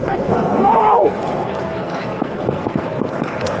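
Open-air cricket-ground ambience: a man's shout from the field in the first second or so, then a few scattered sharp clicks.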